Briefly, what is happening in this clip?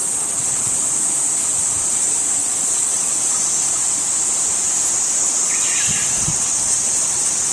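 Steady, high-pitched chorus of insects, unbroken.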